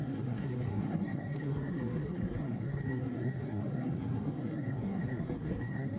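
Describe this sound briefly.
Airbus A330-200's jet engines spooling up to takeoff power, heard from inside the cabin.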